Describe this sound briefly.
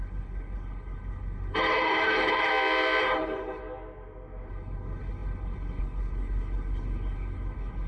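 NJ Transit commuter train with Comet V coaches approaching and running past.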